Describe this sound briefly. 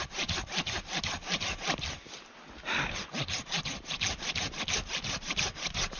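A folding pruning saw with a curved, toothed blade cutting through a small log in quick, even back-and-forth strokes.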